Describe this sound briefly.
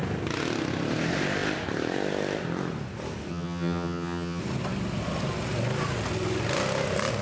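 Racing quad (ATV) engines revving hard, the pitch rising and falling with the throttle as the quads ride the trail.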